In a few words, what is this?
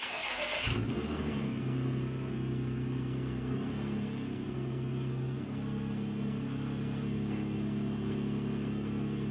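car engine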